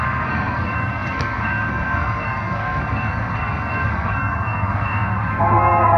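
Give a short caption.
An approaching train.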